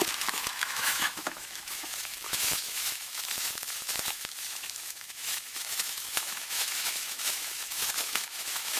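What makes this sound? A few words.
plastic bag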